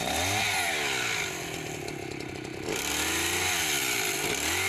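Husqvarna two-stroke chainsaw trimming spruce branches, revved hard in three bursts with rising and falling pitch and dropping back to a lower speed between them, about one and a half seconds in and again just before three seconds.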